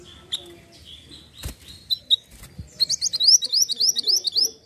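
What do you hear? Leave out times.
Male minivet (mantenan) calling.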